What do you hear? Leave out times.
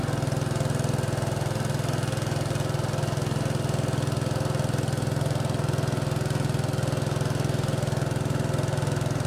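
Small wooden river boat's engine running steadily while the boat is under way, with a steady, unchanging note throughout.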